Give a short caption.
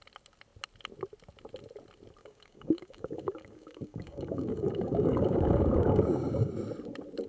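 Underwater scuba breathing.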